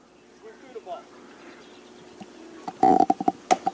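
Low, quiet background for about three seconds, then a short, loud burst of a person's voice about three seconds in, followed by a few sharp clicks near the end.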